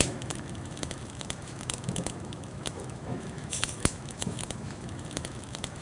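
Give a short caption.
Lemongrass pork skewers being turned one by one on a wire grill rack over a charcoal fire: scattered light clicks and crackles over a faint low hiss.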